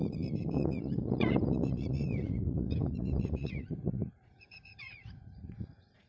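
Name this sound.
bird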